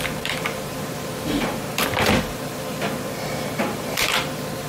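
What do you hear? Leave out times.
Slow, irregular keystrokes on a computer keyboard.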